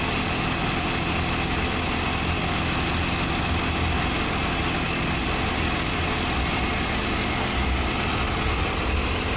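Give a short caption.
A 1994 5,000-gallon jet fuel truck's engine idling steadily.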